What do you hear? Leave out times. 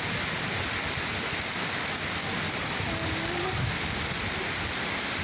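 Steady monsoon rain pattering on a concrete courtyard and potted plants, an even, unbroken hiss.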